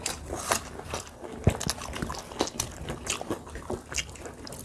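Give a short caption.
Two people eating rice and fried brinjal by hand: close-up chewing and mouth sounds, a dense, irregular stream of sharp clicks and smacks.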